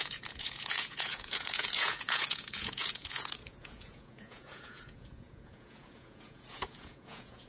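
Foil Pokémon booster pack wrapper being torn open and crinkled, a dense crackling for about four seconds. After that there is only faint rustling and a few soft taps.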